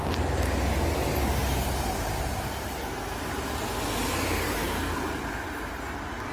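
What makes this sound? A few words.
bus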